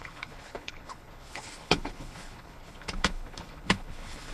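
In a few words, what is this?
rain, rustling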